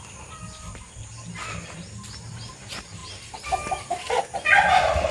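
Chickens clucking in a coop. The calls grow louder over the last two seconds, with one longer, drawn-out call near the end.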